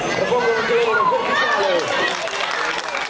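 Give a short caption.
Crowd of spectators talking and calling out.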